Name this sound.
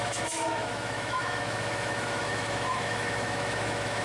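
diesel locomotive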